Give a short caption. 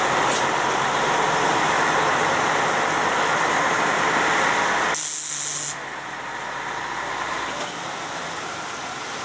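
TU4 narrow-gauge diesel locomotive running under load as it hauls its carriages away along the track.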